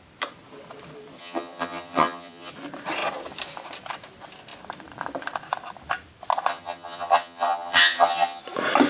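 Hard plastic toy parts of a Playmobil jet ski being handled and fitted together: light scattered clicks and rubbing, with one sharp click about seven and a half seconds in as the handlebar is pushed into place.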